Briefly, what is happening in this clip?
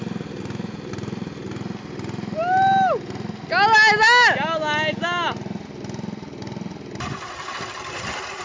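Old riding lawn mower's small engine running steadily as it is driven.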